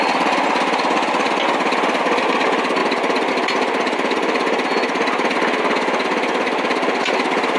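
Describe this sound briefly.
Ford 9N tractor's four-cylinder flathead engine running steadily, with a few sharp clicks now and then.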